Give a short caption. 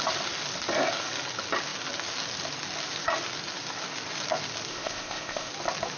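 Oil sizzling with whole spices in a non-stick frying pan.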